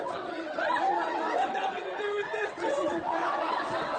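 A crowd of people talking and calling out over one another, many voices overlapping without a break.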